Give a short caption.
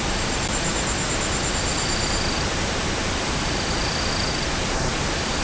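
Steady, even hiss of a relaxation noise track, loud and unchanging.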